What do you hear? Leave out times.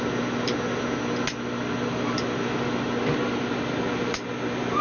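Steady electric hum of an industrial sewing machine's motor left running idle, with scattered sharp clicks and knocks from handling at the machine.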